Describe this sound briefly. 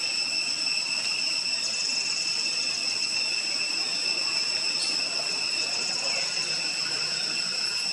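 Steady chorus of forest insects: a continuous high-pitched buzzing at two pitches that holds level without a break.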